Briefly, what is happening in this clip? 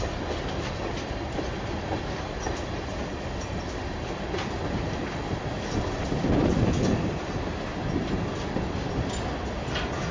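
Freight cars (covered hoppers, tank cars, bulkhead flatcars) rolling past at low speed: a steady rumble of wheels on rail with clicks as the wheels cross rail joints.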